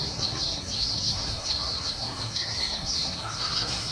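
Birds chirping continuously: many short, high-pitched chirps a second, each falling in pitch, overlapping one another.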